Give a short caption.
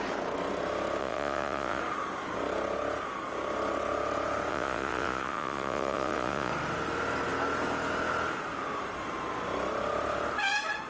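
Motor scooter engine running on the move, its whine rising and falling again and again as the scooter speeds up and slows.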